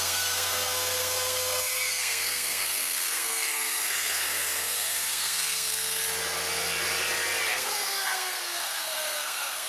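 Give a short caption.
A few knocks of wood being handled.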